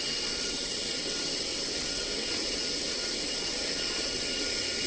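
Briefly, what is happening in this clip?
Makita CL003G 40V max cordless cyclone stick vacuum switched on.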